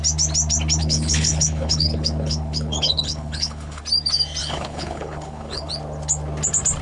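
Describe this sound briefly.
Small cage birds in a mixed finch and canary aviary, chirping and singing.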